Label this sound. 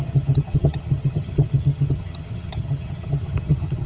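predator call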